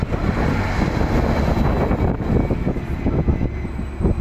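Greater Anglia Class 755 bi-mode train standing at the platform with its engines running, a steady drone with a faint high whine. Gusty wind buffets the microphone over it.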